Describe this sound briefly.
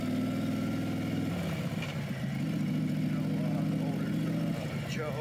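Harley-Davidson Road Glide Special V-twin with a Bassani 2-into-1 exhaust running at low city speed.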